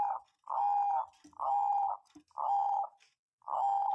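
Bangkok-strain zebra dove (perkutut) cooing: five short rolling coos in a row, about one a second, each held on a steady pitch.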